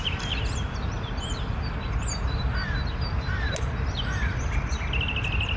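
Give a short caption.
Outdoor ambience of many birds calling in short, scattered chirps and calls over a steady low rumble.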